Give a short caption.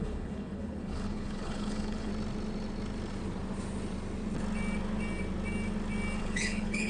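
Scania N230UD double-decker bus's five-cylinder diesel engine and drivetrain, heard from inside the cabin while driving, with a steady low hum.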